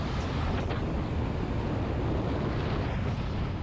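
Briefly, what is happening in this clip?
SMC Barossa 250 quad's twin-cylinder engine running at road speed under heavy wind noise on the microphone.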